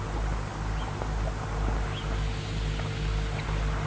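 Steady low hum and hiss from an old film soundtrack, with a few faint high chirps.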